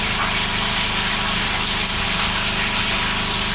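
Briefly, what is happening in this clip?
Stationary spin bike's flywheel whirring steadily under continuous pedalling, with a few faint ticks.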